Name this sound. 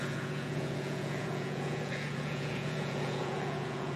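diesel locomotive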